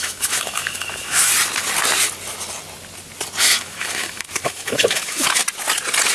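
Paper flower wrapping rustling and crinkling while artificial flower stems are handled and pulled apart by hand, with a few small sharp clicks.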